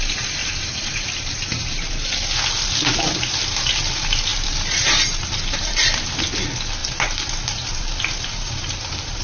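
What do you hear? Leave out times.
Chopped green chillies frying in hot oil with cumin and mustard seeds in a steel kadhai.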